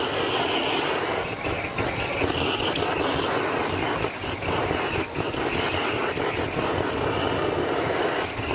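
Handheld gas blowtorch burning with a steady rushing flame, with sauce sizzling on the hot griddle.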